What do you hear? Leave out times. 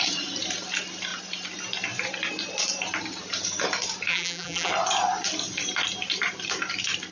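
Half-boiled baby potatoes deep-frying in hot oil: steady sizzling and bubbling, dotted with many sharp crackles and pops.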